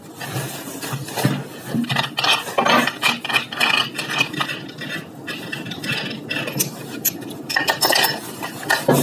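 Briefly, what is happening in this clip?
Metal hand tools and hardware handled on a wooden workbench: a combination wrench turning a nut on a bolt through a plywood plate, with scattered clinks and knocks as tools and parts are set down.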